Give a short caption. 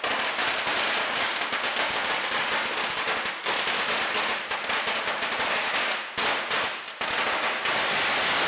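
Long strings of Chinese firecrackers going off in a rapid crackle of bangs.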